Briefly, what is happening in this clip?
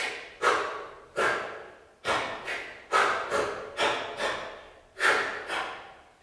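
Hands slapping the body in a fast, irregular series of sharp smacks, each ringing out in a reverberant hall.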